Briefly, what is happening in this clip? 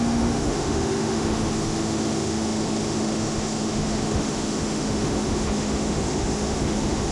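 Johnson outboard motor running steadily at speed, pulling a boat that is towing tubes, over a steady rushing noise of water and wind.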